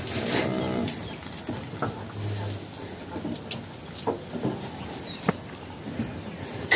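Herd of cattle milling in a dirt pen: scattered light hoof steps and knocks, with a brief call about half a second in.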